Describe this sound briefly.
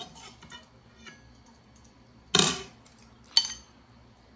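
A person eating instant ramen noodles.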